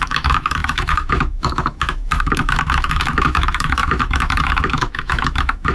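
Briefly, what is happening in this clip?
Fast typing on a MonstarGear NINJA87 mechanical keyboard with a steel plate and lubed Gateron Yellow (black top) linear switches. The keystroke clacks come in a dense stream, broken by a few short pauses.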